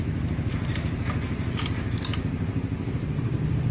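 Snapped cam chain of a Yamaha Aerox engine clinking as it is worked out by hand: a scatter of short, sharp metallic clicks. Underneath, a steady low engine rumble.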